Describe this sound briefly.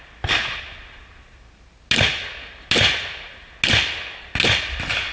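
Shotgun fired in fast strings during a practical-shooting stage.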